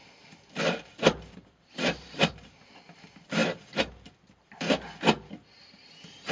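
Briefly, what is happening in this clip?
A knife with a CPM S35VN steel blade slicing down through fibrous rope against a wooden board. The cuts come as sharp strokes in quick runs of several, with short pauses between runs: repeated rope cutting as an edge-retention test.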